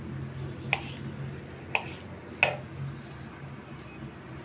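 Kitchen knife cutting raw boneless chicken into cubes on a wooden cutting board, with three sharp knocks as the blade strikes the board, about a second apart in the first half, over a steady low hum.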